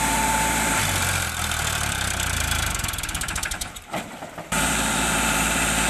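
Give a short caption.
Farmtrac tractor's diesel engine running under load, hauling a loaded sand trolley through water, its speed rising and falling.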